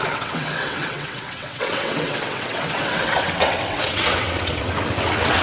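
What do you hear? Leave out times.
Water trickling and dripping faintly off a soaked person climbing out of a metal tub of water, with a few small splashes.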